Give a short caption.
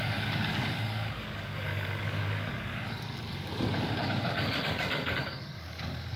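Farm tractor's diesel engine running steadily at low speed.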